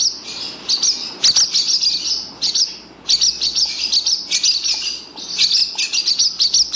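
Barn swallow twittering: rapid, high-pitched chirping phrases, with brief pauses about three seconds in and again about five seconds in.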